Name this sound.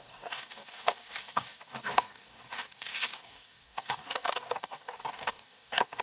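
leaf litter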